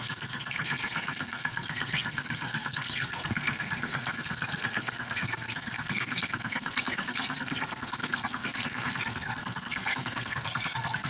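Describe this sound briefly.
A Wilesco D2 miniature oscillating-cylinder steam engine running at speed: a faint, fast, even ticking from its rocking cylinder and spinning flywheel.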